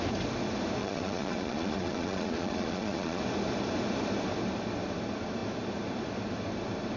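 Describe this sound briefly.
Steady vehicle running noise, a continuous rumble and hiss.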